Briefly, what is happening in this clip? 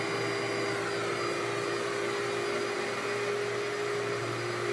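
Commercial upright vacuum cleaner running steadily as it is pushed back and forth over carpet.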